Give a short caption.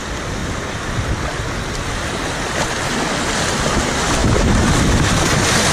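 Fast river water rushing and churning around a whitewater kayak, with irregular splashes of the paddle strokes. Wind buffets the microphone now and then as low thumps.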